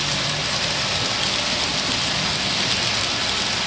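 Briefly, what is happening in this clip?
Model railroad coal train rolling by: a steady clatter and hiss of small metal wheels on the rails.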